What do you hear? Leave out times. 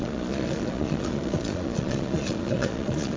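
Silicone spatula stirring thick sourdough starter in a glass mason jar: faint wet squishing, with scattered soft clicks.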